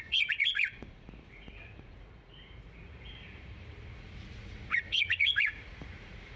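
Red-whiskered bulbul singing two short, quick warbling phrases of gliding whistled notes, about four seconds apart.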